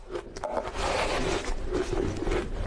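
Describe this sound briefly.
Close-miked crunching and chewing of mouthfuls of purple shaved ice, with a spoon scraping into the ice mound. There are many crisp crunches in quick, uneven succession.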